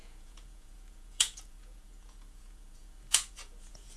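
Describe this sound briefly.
Flush sprue cutters snipping plastic model-kit parts off their sprue.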